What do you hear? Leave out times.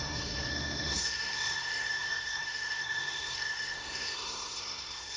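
Table saw ripping a walnut blank into strips.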